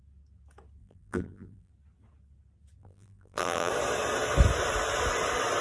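Handheld hair dryer blowing steadily, cutting in suddenly about three and a half seconds in. Before it there are only a few faint taps.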